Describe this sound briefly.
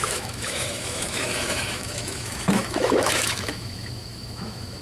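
Water splashing and sloshing beside a small boat as a catfish on a trotline is pulled up to the surface.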